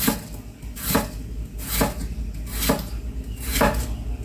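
Chef's knife dicing a raw potato on a wooden chopping board, the blade knocking the board six times at about one cut a second.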